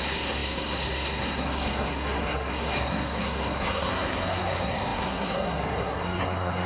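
Amtrak California diesel-hauled passenger train rolling past over a railroad diamond crossing. The locomotive's steady low engine drone runs under high, ringing wheel squeal and rail noise from the passing bilevel cars, fading near the end.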